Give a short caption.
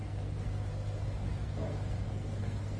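Steady low electric hum of the aquaponics tank's pump, with water running and splashing in the fish tank.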